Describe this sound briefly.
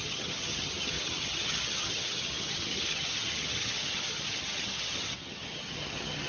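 Chunks of meat frying in hot fat in a steel sac pan over a wood fire.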